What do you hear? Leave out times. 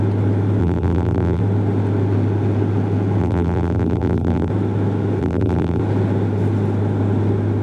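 Cabin noise of a Bombardier Q400 turboprop climbing after takeoff: the steady, loud drone of its propellers, a deep even hum over engine and airflow rush, heard from a window seat beside the engine.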